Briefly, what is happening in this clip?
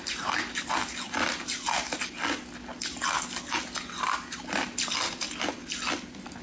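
Hard clear ice being bitten and chewed.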